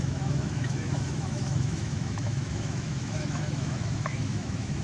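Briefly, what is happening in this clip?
Steady low outdoor rumble like distant traffic, with indistinct background voices and a few brief high chirps scattered through it.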